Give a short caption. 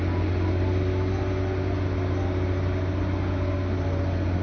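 Diesel engine of a large telescopic-boom crawler crane running steadily: an even, low hum.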